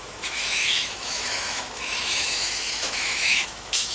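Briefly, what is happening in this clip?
A paint-marker tip scribbling on cheap drawing paper.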